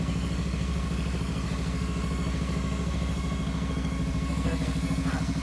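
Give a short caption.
Kawasaki Z300's parallel-twin engine idling steadily while it warms up toward the temperature at which the radiator fan cuts in.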